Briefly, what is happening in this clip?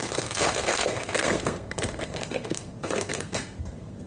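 Foil wrapper of a 2021 Bowman baseball card pack being torn open and crinkled by hand. A few light taps come first.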